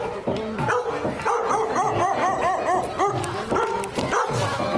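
Several dogs barking, with a quick run of short high yelps, about four a second, through the middle.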